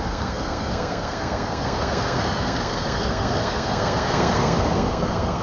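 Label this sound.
ocean surf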